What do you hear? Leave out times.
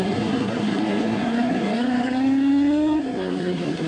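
Ultra4 off-road race car's engine heard from inside the cockpit, revving up and falling back over and over as the throttle is worked on and off at low speed.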